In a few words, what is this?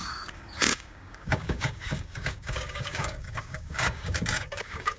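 cordless drill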